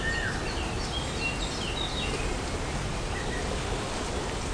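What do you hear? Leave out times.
Small birds chirping in short scattered calls over a steady low rumble and hiss of light rain and wind in woodland, with the odd sharp drip.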